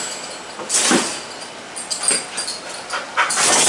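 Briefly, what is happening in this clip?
A border collie and a larger white dog playing through a wire exercise pen: a few short bursts of dog vocalizing and scuffling.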